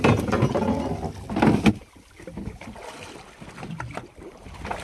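Water splashing against a small fishing boat's hull as a hooked billfish thrashes alongside, with two louder bursts in the first two seconds, then quieter sloshing.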